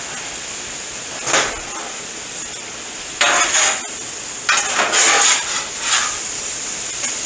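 Metal spatula scraping and clattering on a flat-top griddle's steel surface as chopped peppers and onions are turned, in several short bursts, over a steady sizzle.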